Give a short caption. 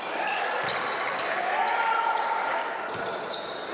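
Basketball game sound, a ball bouncing on the court.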